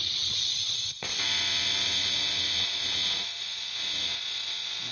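AC TIG welding arc on aluminium at 40 amps from an EWM welder: a hiss at first, a short break about a second in, then a steady buzz. The 40 amps proves too little power, melting the corners without joining them.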